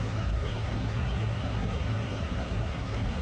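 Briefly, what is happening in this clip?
Steady low rumble with a hiss across the range, typical of outdoor background noise such as wind on the microphone or distant traffic.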